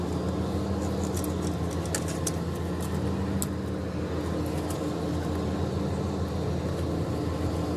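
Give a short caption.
Steady low engine hum with scattered light metallic clicks and clinks as hands and tools work around the fuel filter of a Caterpillar diesel engine.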